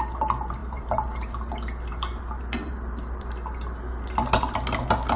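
Spoon stirring in a glass jar of hot water, dissolving a tablespoon of light corn syrup, with light clinks against the glass that come quicker and louder over the last second and a half.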